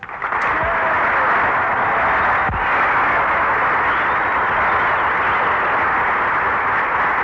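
A studio audience applauding steadily, heard through a thin, old radio broadcast recording.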